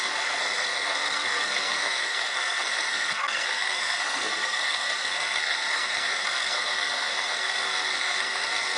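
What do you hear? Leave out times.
An end mill cutting an aluminium block on a small milling machine: a loud, steady, high machining whine.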